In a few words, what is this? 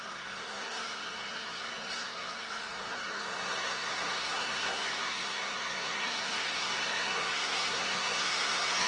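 diesel engine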